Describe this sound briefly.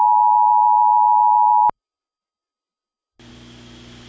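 Mock Emergency Alert System broadcast signal.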